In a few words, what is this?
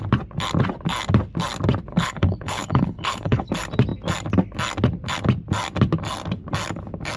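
ratchet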